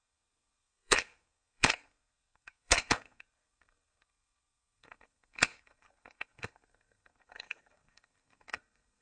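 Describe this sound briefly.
Carbine gunshots, single cracks and quick doubles, irregularly spaced.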